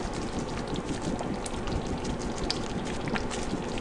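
Thick tomato and ground-meat sauce bubbling in a pot on a gas burner: a dense, steady crackle of small popping bubbles.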